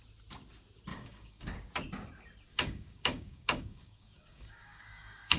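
Hammer blows on wood, a run of sharp knocks in irregular groups, the loudest near the end, as wooden roof battens are nailed to the frame of a small shed.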